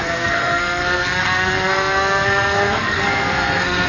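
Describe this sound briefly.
Suzuki RGV250's two-stroke V-twin engine at racing revs, heard from onboard over wind rush: the pitch climbs and drops back at each upshift through several gears.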